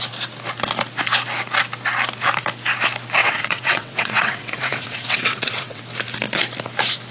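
Scissors cutting through cardboard: a run of faint, irregular snips and crunches as the blades bite through the card.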